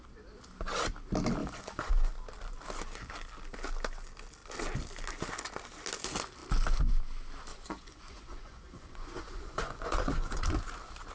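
Plastic wrapping being torn and crinkled off a sealed 2021 Bowman Draft baseball card box, with scattered knocks and taps of cardboard being handled as the box lid is opened.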